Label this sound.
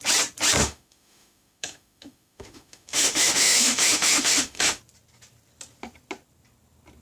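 cordless drill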